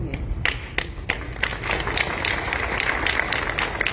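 Audience clapping: a few scattered claps that grow into steady applause about one and a half seconds in.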